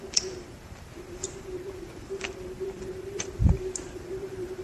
Sound effects > Human sounds and actions
masturbation amateur
I SUCK MY BIG TITS AND MASTURBATE MY WET PUSSY there is only sound but very exciting for you I'm really excited that you're listening to me masturbate on the phone in secret. I AM A VIRGIN Big Tits,Masturbate,masturbated Masturbation,PussyShaved,Pussy,Sucking,Solo,Real Orgasm,amateur